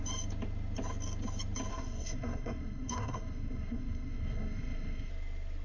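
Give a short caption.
Cyclone key-cutting machine's motor running with a steady hum while its cutter cuts a brass mortice key, in many short, repeated bursts of cutting noise.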